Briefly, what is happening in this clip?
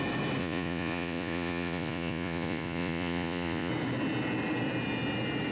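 McDonnell Douglas MD-88's rear-mounted Pratt & Whitney JT8D turbofans heard from inside the cabin near the tail as the jet taxis: a steady loud jet whine over a low hum.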